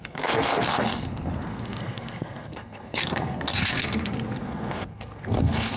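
A car tyre rolling over and crushing objects on asphalt: crackling crunches about half a second in and again around three and a half seconds in, then near the end a cardboard juice carton bursting under the tyre with a low thud.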